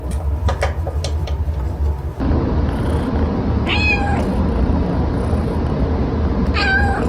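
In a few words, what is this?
cat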